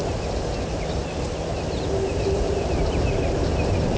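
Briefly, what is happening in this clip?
Egyptian goose goslings peeping: scattered short, high-pitched peeps throughout, over a steady low rumble.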